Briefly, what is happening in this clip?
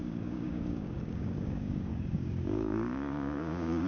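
Motocross dirt bike engine revving hard and backing off again and again as it is ridden around the track, its pitch climbing and dropping with the throttle.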